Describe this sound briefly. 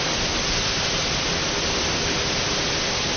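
Loud, steady rush of airflow over a camera mounted outside on a single-engine high-wing light airplane in flight, with the low, steady drone of the piston engine and propeller underneath.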